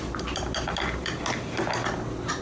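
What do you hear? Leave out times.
Light, irregular clicks and taps of a paintbrush and painting supplies being handled on a tabletop.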